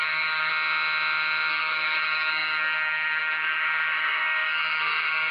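GMP Rebel vintage RC helicopter running on the ground with its rotor turning: a steady high-pitched whine with many overtones, holding an even pitch.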